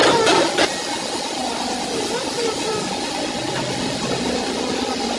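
A hand wrench clinking against metal engine-bay parts, three sharp clinks in the first second, then a low steady workshop background.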